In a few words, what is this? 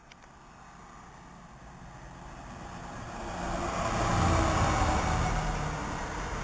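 train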